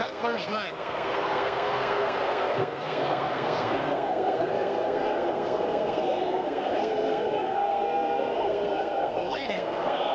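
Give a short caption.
Stadium crowd noise.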